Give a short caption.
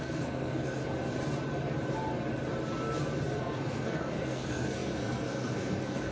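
Steady background hum and hiss of an indoor shopping mall, with a constant low drone and a few faint steady tones and no distinct events.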